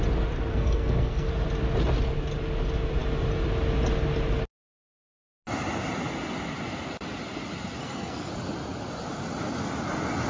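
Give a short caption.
Steady road and engine rumble inside a Mercedes-Benz Sprinter van cruising on a highway.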